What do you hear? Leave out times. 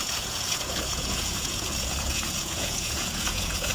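Small ground-level fountain jet spouting from a stone paving slab, its water splashing steadily back down onto the wet stone.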